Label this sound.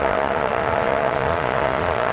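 engine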